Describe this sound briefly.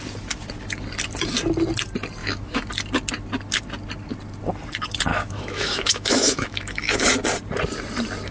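Eating sounds from chewing and biting braised pig snout: a string of sharp clicks and smacks.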